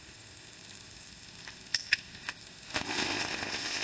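A dog-training clicker snapping twice, press and release, about two seconds in, marking the pointer's stop. About a second later a thrown homing pigeon takes off with rapid wing flapping.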